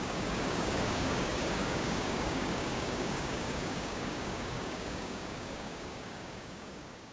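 Tall waterfall about 50 m high, a steady, even rush of falling water that fades away near the end.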